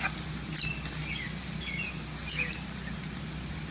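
Three light clicks of a metal screwdriver knocking against a push lawn mower's engine, one about a second in and two close together past halfway, with faint high chirps in the background.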